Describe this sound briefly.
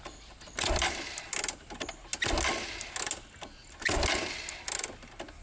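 Hero XPulse 200's single-cylinder engine being kick-started.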